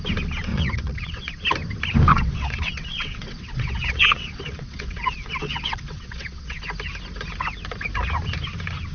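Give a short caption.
A flock of Cornish Cross broiler chickens calling continually, many short high peeps and clucks overlapping, with a few low thumps among them.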